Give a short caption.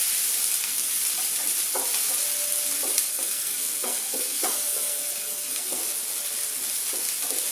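Chopped onions and green chillies sizzling in hot oil in a nonstick frying pan, with a steady hiss. A wooden spatula stirs them, scraping and knocking against the pan at irregular moments.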